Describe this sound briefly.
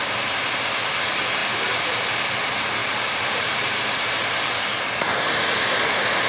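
Glassblower's bench torch flame hissing steadily as borosilicate tubing is turned in it.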